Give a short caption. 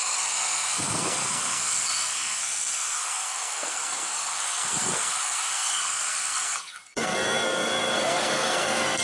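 Electric miter saw running and cutting repeatedly into blocks of old railway-sleeper timber, nibbling out notches with a series of kerfs.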